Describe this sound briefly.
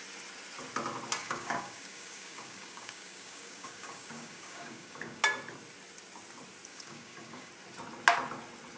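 Canned diced tomatoes sizzling as they are poured into a hot skillet of wilted spinach and mushrooms, the sizzle fading gradually as the pan cools.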